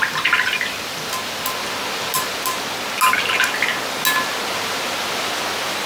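A paintbrush rinsed in a glass water jar: light splashes and sharp clinks of the brush against the glass, in a cluster about half a second in and another around three seconds in.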